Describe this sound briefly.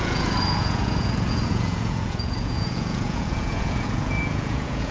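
Busy street traffic ambience: a steady rumble of passing motor vehicles and engines, with indistinct voices.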